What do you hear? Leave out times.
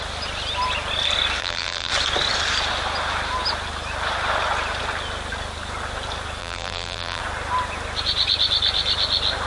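Natural bush ambience: scattered bird calls and chirps over a steady high hum.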